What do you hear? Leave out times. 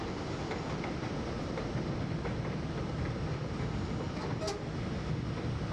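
New York City Subway J train running at speed on elevated track, heard from inside the front car: a steady rumble of wheels on rail with a faint steady whine.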